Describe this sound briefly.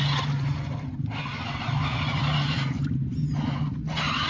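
Electric motor and gears of an RC tubular-chassis crawler whining as it drives through a muddy water-filled rut, its wheels churning and splashing. The sound cuts off abruptly and resumes several times.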